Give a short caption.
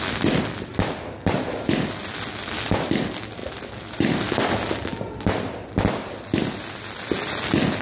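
Multi-shot consumer fireworks cake firing in rapid succession.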